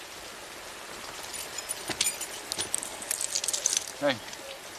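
Steady rain falling, with a quick run of small metallic clicks and rattles through the middle.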